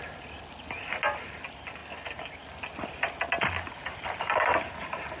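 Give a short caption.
Scattered clicks and knocks of handling as a barbel is unhooked and lifted out of a landing net.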